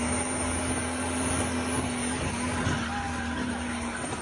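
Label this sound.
car engine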